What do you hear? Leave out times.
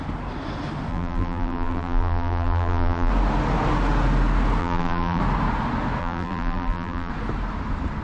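A car passing along the street.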